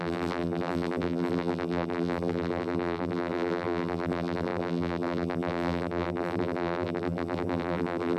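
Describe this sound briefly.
Motorcycle engine running steadily at cruising speed, mixed with wind and road noise on the camera microphone.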